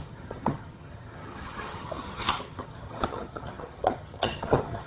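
Cardboard shipping box being opened by hand: scattered knocks and rubs of the cardboard lid and flaps, a rustling slide about two seconds in, and foam packing being lifted out, with the sharpest knock near the end.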